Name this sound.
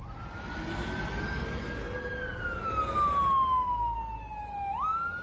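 siren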